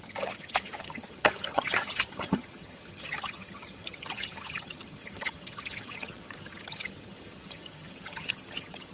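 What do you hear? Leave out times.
Irregular squelching and splashing as hands and bare feet work through shallow muddy water and soft mud.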